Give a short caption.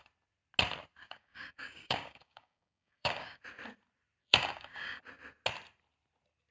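Plastic toy car knocked and banged about by a toddler.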